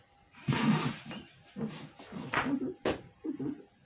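Muffled laughing and wordless vocal sounds from people whose mouths are stuffed with marshmallows, with two sharp, breathy bursts near the end.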